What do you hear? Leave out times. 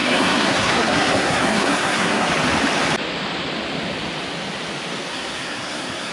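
Small forest stream running, a steady rush of water.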